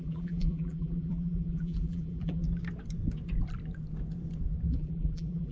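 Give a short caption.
Wind rumbling on the microphone, with small waves lapping and slapping against the boat's hull in many quick ticks. A steady low hum runs underneath.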